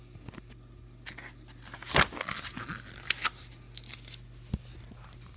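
Graphic novel's paper pages being handled and turned: a burst of rustling and crinkling with a few sharp clicks, loudest about one and a half seconds in.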